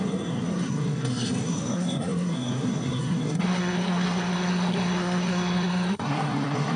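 Heavy engine running steadily with a constant low drone, which changes abruptly twice, about three and a half and about five and a half seconds in.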